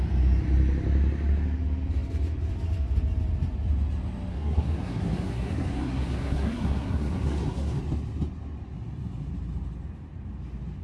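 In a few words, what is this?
train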